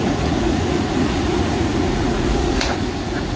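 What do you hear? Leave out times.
Minced meat frying in two pans, a steady hiss, with a few sharp clicks of metal spoon and fork against the pans as the meat is stirred.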